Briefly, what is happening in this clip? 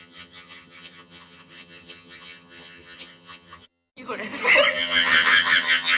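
Quick, repeated wet clicks of an animal lapping milk.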